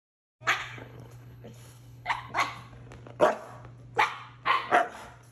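Siberian husky barking, demand barks begging for food. About eight short, loud barks come in an uneven string, starting about half a second in.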